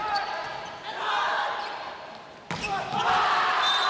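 Volleyball ball struck with a single sharp smack about two-thirds of the way in, as a spike ends the rally, followed by the arena crowd cheering louder. A short high whistle tone sounds near the end.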